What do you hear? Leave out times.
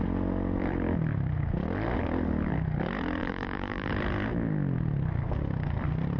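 Dirt bike engine heard from the rider's helmet, revving up and falling off over and over as the throttle opens and closes and the gears change around the track.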